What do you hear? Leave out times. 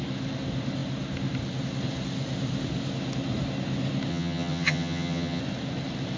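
Claas Lexion 650 combine harvester running steadily as it cuts standing wheat, a continuous deep engine and threshing drone that slowly grows a little louder as it comes closer.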